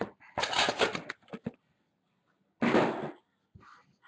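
Round metal trading-card tin being opened and handled: the lid scrapes and clicks, with two louder noisy bursts, one about half a second in and one near three seconds.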